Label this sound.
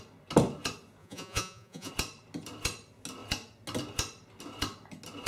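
knife sharpener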